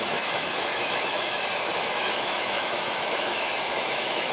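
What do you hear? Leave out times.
Freight train of open gondola wagons rolling past close by, its wheels clattering steadily over the rails.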